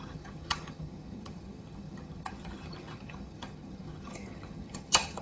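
Small plastic clicks and taps of cable connectors and the drive tray being handled and fitted into an HP ProDesk mini PC, with two sharper clicks, one under a second in and one near the end.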